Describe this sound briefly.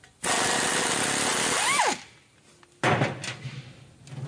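Pneumatic wrench loosening the brake caliper bolts.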